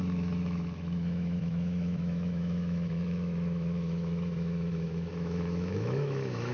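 Lamborghini Veneno's V12 engine idling steadily, then revving lightly twice about five and a half seconds in before settling back to idle.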